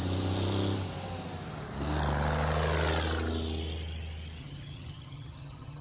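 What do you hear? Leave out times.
Heavy truck's diesel engine pulling hard and accelerating.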